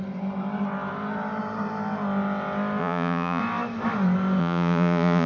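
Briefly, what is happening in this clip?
Lada rally car's engine held at high revs, getting louder as the car approaches at speed.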